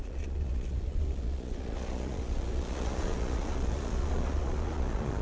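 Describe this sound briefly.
Surf on a sandy beach.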